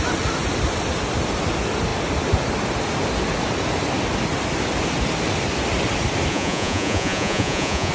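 Mountain waterfall rushing down a rocky, mossy cascade close by: a steady, unbroken hiss and rush of falling water.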